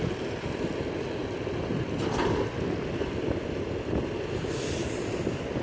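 Tractor engine running steadily close by, with wind buffeting the microphone.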